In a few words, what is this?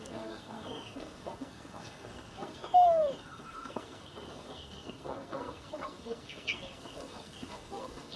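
birds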